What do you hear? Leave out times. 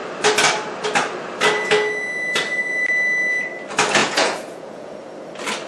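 Popcorn kernels popping in a paper bag inside a running Sharp Carousel microwave oven: scattered sharp pops over the oven's steady hum, the popping slowing as the batch finishes.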